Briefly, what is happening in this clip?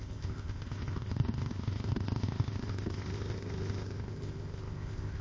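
Small step-through motorbike engine running steadily at low speed.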